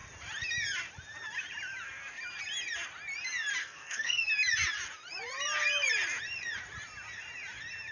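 A flock of black cockatoos calling in flight: many overlapping, drawn-out calls that rise and fall in pitch, with one lower, longer call just past the middle.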